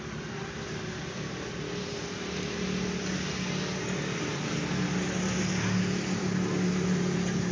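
An engine running steadily with a low, even hum, growing gradually louder.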